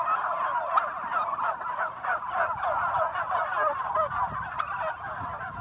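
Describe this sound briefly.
A large flock of white domestic turkeys gobbling all together, a dense, unbroken chorus of overlapping gobbles.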